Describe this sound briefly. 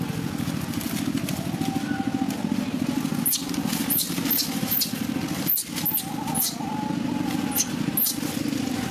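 A small engine running steadily with a fast, even putter.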